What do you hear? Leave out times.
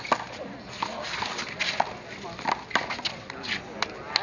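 Handball rally: the rubber ball is struck by hand and smacks against the concrete wall and court in a run of sharp, irregular cracks.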